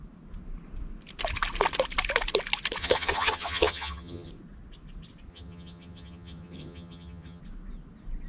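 A quick patter of many small splashes on the water's surface, lasting about three seconds from roughly one and a half seconds in, then a few faint ticks of water.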